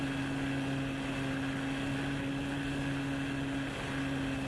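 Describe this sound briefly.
Motor and propeller of a radio-controlled model aircraft heard from its onboard camera, running at a nearly steady pitch with a strong hum, over the rush of wind on the microphone.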